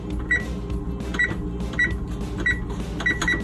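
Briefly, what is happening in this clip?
Kenmore electric oven's keypad beeping with each press of the temperature button as the bake temperature is set.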